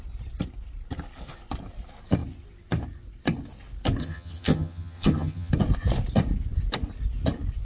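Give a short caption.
Short-handled mattock striking dry, stony soil.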